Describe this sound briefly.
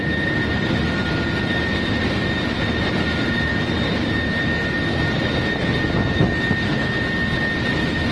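Ship's engine-room machinery running: a loud, steady mechanical roar with a constant high-pitched whine over it.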